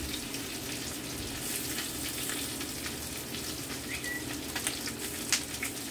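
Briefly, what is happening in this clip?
Chicken pieces sizzling steadily in a frying pan on a gas burner, with a few light clinks of a metal ladle against the stock pot as soup is served into a bowl.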